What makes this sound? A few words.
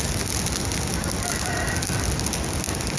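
bird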